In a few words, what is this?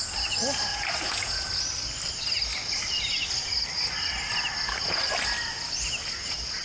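water splashing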